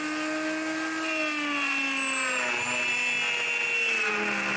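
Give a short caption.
Handheld plunge router motor running at full speed with a high whine.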